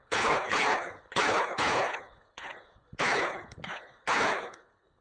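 Glock 34 9mm pistol firing about eight shots, mostly in quick pairs, each report trailing off briefly.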